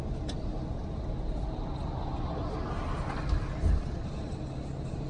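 Steady low engine and road rumble heard inside a moving bus, with two short low thumps about three and a half seconds in.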